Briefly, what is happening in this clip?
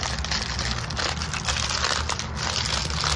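Tea packaging crinkling and rustling in uneven bursts as someone handles it, trying to open a tea box and its wrapped tea bag with one hand.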